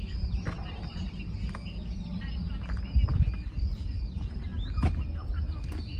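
Small birds chirping and twittering in the background over a steady low rumble, with a few sharp clicks scattered through.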